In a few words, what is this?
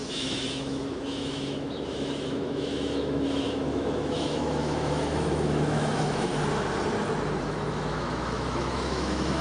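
engine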